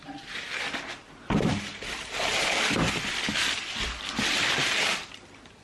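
Tissue paper rustling and crinkling as the stuffing is pulled out of a new shoe and the wrapping sheet is handled, with two dull bumps about one and two and a half seconds in.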